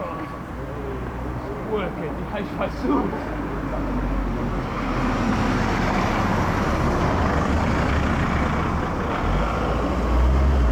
Berlin: Vermessungspunkt Maybachufer / Bürknerstraße - Klangvermessung Kreuzkölln ::: 21.08.2011 ::: 02:48